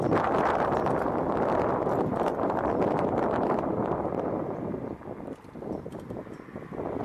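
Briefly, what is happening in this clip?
Wind buffeting the microphone.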